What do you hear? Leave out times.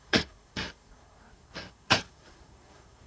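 Brass-headed mallet tapping a center punch into a cherry board to mark hole centres.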